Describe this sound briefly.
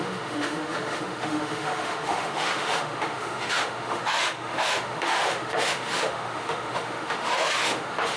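Putty knife scraping white filler across a plywood subfloor in a run of irregular strokes, over a steady low hum.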